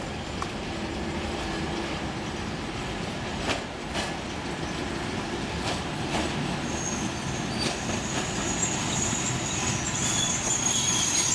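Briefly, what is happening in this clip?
Electric trams passing at close range: a steady rumble of steel wheels on rail with high-pitched wheel squeal.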